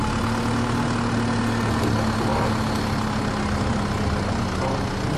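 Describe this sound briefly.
Steady low engine-like drone.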